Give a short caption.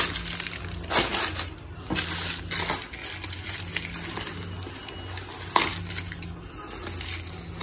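Clear plastic wrap and a plastic courier mailer crinkling and rustling as hands pull and tear them open, with scattered clicks and scrapes.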